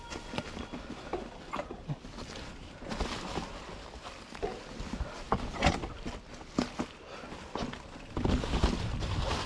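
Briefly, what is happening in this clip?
Enduro mountain bike descending a rough forest trail: tyres rolling over dry leaves, stones and roots, with irregular knocks and rattles from the bike over the bumps.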